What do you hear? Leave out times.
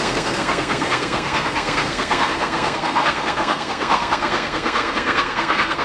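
A steam-hauled passenger train rolling past and away, the carriage wheels clacking over the rail joints, with the steam hiss of the two locomotives working ahead.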